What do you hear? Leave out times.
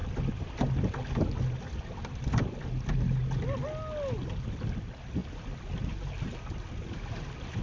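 Wind buffeting the microphone of a camera on a small sailing trimaran, over water rushing and slapping along the hull, in an uneven low rumble with gusty thumps.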